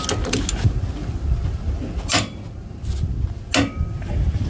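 Click-type torque wrench on a Ford Transit rear hub nut giving sharp metallic clicks, each with a short ring: one at the start, then two more about two and a third seconds in and near four seconds in. The clicks are the wrench breaking at its 425 N·m setting, the sign that the nut is fully torqued.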